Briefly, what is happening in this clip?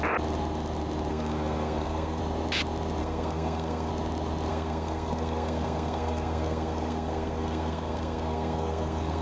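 Cessna 172's piston engine and propeller droning steadily in cruise, heard from inside the cabin, with several fixed low tones under a noisy hiss.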